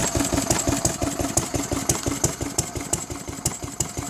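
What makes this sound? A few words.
stationary engine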